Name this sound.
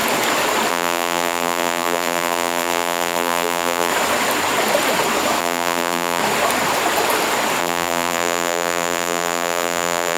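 stream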